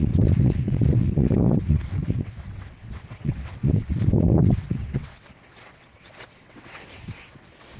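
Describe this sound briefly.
A person's footsteps through long grass.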